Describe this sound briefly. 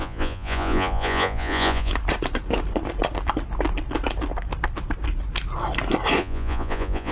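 Close-miked eating sounds: a person biting into and chewing frozen ice-cream bars on sticks, a dense, steady run of crunches and wet mouth clicks over a low steady hum.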